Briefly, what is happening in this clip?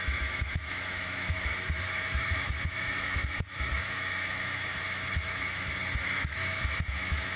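1988 Ski-Doo Safari Citation 250 snowmobile's two-stroke engine running steadily under way, with a steady high whine and frequent knocks and thumps as the sled rides the trail.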